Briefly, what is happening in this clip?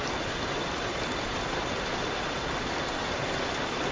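Recorded rain ambience: a steady, even hiss of rainfall, with a faint thin high tone.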